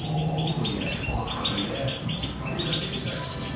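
European goldfinches twittering as a flock, many short high chirps in quick succession.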